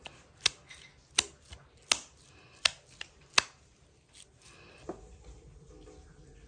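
Raw ground meat being slapped from hand to hand to press it into a burger patty: a run of about seven sharp, wet slaps, roughly one every three-quarters of a second, ending just under four seconds in. A softer thump follows about five seconds in, then a low steady background.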